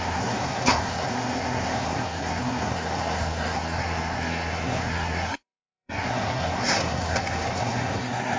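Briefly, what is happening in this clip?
Skid-steer loader's diesel engine running steadily, driving a hydraulic log splitter attachment, with a few sharp cracks of wood splitting.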